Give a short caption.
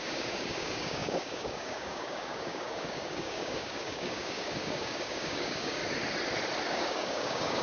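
Fast mountain river rushing in white water, growing louder as the walker reaches and crosses the footbridge over it. Wind buffets the microphone, and a few footsteps knock on the wooden planks.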